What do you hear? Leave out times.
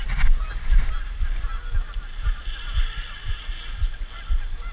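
Geese honking several times, with a constant low rumble underneath.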